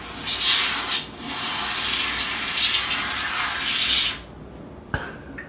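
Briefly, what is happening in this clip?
Aerosol whipped-cream can spraying onto a person's hair in hissing spurts.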